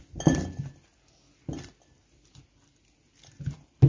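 A hand in a plastic glove kneading and pressing dough in a stainless steel bowl: a few irregular squishes and knocks against the metal bowl, the loudest about half a second in and a sharp knock near the end.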